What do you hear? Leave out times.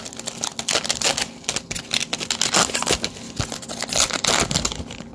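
Plastic wrapping on a blaster box of basketball trading cards being torn open and crinkled by hand.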